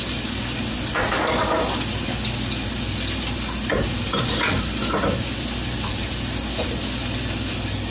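Steak searing in a hot pan: a steady sizzle, broken by several sharp knocks and clicks of kitchen things being handled on the counter, the loudest about three and a half seconds in.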